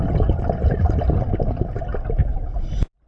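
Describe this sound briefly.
Scuba breathing heard underwater through an open-circuit regulator.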